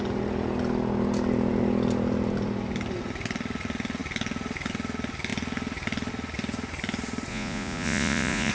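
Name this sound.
sprayer pump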